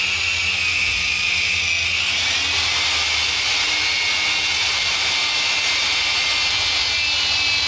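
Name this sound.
angle grinder, drill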